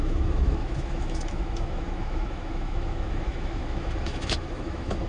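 Cabin of a 2009 Toyota Vitz with its 1300cc engine idling and the air-conditioning blower running, a steady low rumble with a faint hum. A few light clicks come from the climate-control knobs, the plainest about four and a half seconds in.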